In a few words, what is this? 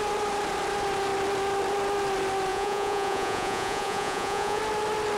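drone motor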